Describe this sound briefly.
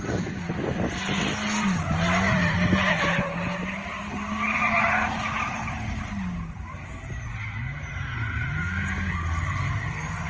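A drifting car's engine revving up and down again and again as the throttle is worked, with tyres squealing in long wavering squeals as it slides through the corners.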